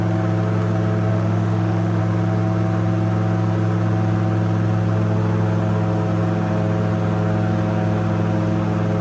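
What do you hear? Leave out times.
Airboat's engine and air propeller running at a steady drone.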